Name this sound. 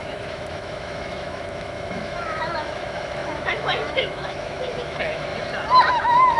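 child voice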